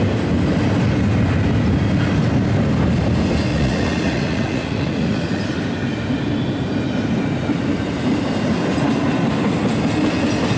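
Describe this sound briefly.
Double-stack intermodal freight train's container well cars rolling past at speed: a loud, steady rumble of steel wheels on the rails.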